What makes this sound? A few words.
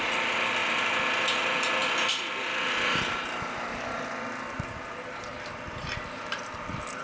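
machine hum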